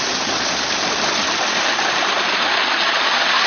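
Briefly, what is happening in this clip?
Steady rushing of running water, an even wash of sound with nothing else standing out.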